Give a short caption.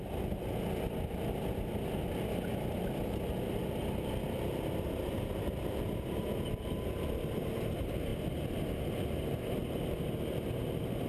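Racing go-kart engine heard from on board at close range, running hard and continuously, its note rising and falling slowly with the throttle through the corners.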